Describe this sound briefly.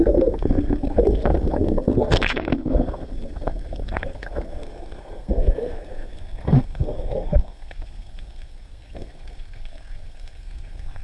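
Underwater sound heard through a GoPro's waterproof housing.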